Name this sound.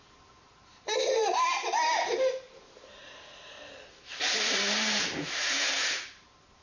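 nose blowing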